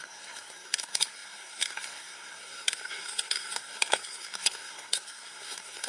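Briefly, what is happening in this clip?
Class40 racing sailboat planing under sail: a steady rush of water and spray along the hull, with wind on the microphone.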